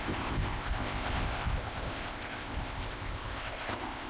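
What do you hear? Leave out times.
Wind rushing and buffeting the microphone, with a heavy low rumble under a steady hiss that swells and eases.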